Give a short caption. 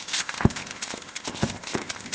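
Ground fountain firework spraying sparks with a dense, unbroken crackling over a steady hiss.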